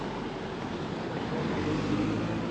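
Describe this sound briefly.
Outdoor street noise with a motor vehicle engine running.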